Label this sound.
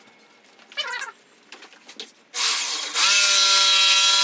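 jigsaw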